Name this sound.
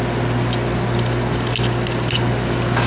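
computer mouse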